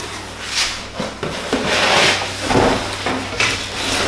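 Cardboard shipping box and packaging being handled: irregular rustling and scraping as the Instant Pot is pulled out and the box moved aside, with one dull thump a little after halfway.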